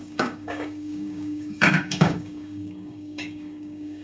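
Plastic lid of a Thermomix TM6 mixing bowl being set on and clicked into place: a few sharp knocks, the loudest two close together about two seconds in, over a steady low hum.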